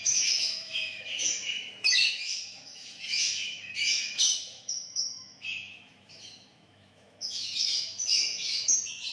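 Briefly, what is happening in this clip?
Sooty-headed bulbul (kutilang) singing vigorously.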